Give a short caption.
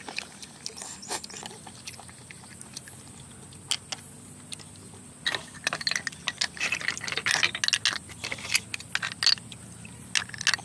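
A person eating with chopsticks: quiet chewing and mouth sounds, with scattered sharp clicks of chopsticks against a bowl.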